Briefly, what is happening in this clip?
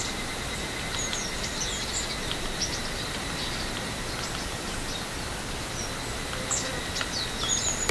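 Thin, high, short chirps and contact calls from small birds of a mixed flock of tits and woodpecker, scattered irregularly over a steady insect drone.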